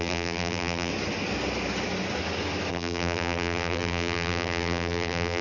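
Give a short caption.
Rice combine harvester running under load as it cuts standing rice: a loud, steady mechanical clatter over the engine's drone, heard close up from the operator's platform.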